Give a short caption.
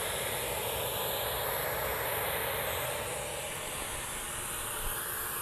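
White noise test signal played through a JBL Creature 2.1 speaker system with newly fitted 40 mm satellite drivers, panning from speaker to speaker so its tone shifts as it moves.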